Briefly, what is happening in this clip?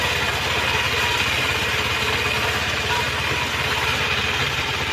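Homemade band sawmill running, its blade ripping acacia boards into planks, making a steady, unbroken machine noise.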